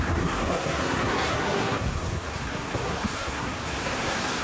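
Wind buffeting the microphone over the steady wash of the sea, with low gusty rumbles; the sound thins a little about two seconds in.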